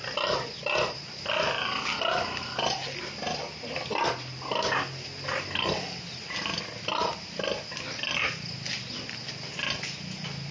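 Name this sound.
pig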